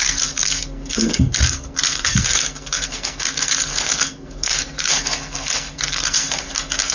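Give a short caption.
3x3 speedcubes being turned at full speed: a dense, rapid clatter of plastic layer turns in quick flurries broken by short pauses, over a faint steady electrical hum.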